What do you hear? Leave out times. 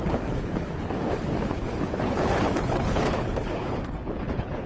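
Road and wind noise of a car driving, heard from inside the moving vehicle.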